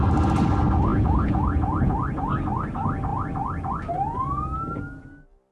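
Police car siren in a rapid yelp, about three to four rising sweeps a second, switching about three and a half seconds in to a slower rising wail, over steady vehicle rumble and road noise. The sound cuts off suddenly near the end.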